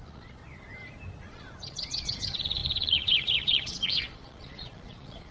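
A songbird singing one loud, rapid trill lasting about two seconds near the middle, with fainter bird chirps and short gliding calls around it over a low, steady background rumble.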